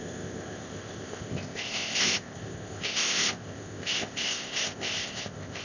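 Industrial lockstitch sewing machine stitching gold piping onto a blouse lining piece in several short runs, starting about one and a half seconds in, with a steady hum underneath.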